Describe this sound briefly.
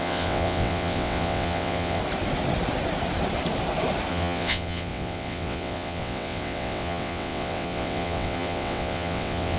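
Steady rush of running water.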